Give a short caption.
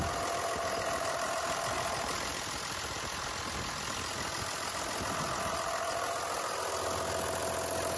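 2005 John Deere 6620 tractor's six-cylinder diesel engine idling steadily.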